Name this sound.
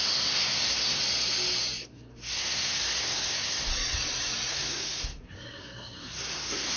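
aerosol can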